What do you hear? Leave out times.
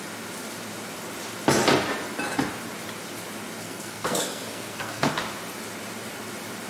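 Metal baking trays, bowls and utensils clattering as they are handled and set down on a stainless-steel kitchen bench, in several short bursts with pauses between.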